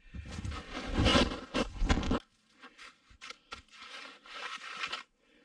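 Snow crunching and scraping as it is packed into gaps by hand or shovel: one long burst of crunching, then several shorter ones.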